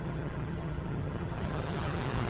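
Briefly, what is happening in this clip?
Riding a motorbike through city traffic: steady low rumble of the bike's engine and the road, with the engine note rising and falling.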